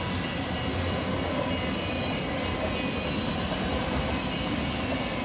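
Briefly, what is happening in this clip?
Freight train of autorack cars rolling past at speed: a steady rumble of steel wheels on rail.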